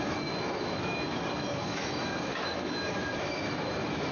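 CNC band saw for cutting chair legs, running steadily with a thin high metallic whine over loud machine noise. A couple of sharp clicks come about two and two and a half seconds in.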